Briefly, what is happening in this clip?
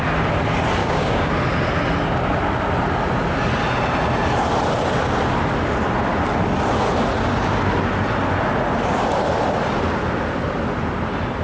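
EMD GP38-2 diesel-electric locomotive, a 16-cylinder two-stroke, running under power as it pulls covered hoppers away.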